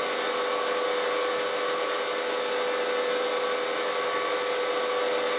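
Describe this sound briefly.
Weinig four-sided planer/moulder running steadily, its cutter spindles and feed drive turning with no workpiece: an even mechanical hiss with a steady whine that does not change.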